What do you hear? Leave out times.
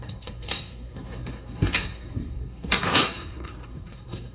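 Small plastic toy minifigures and a toy shield being handled and set down on a hard tabletop: a scattering of short clicks and taps.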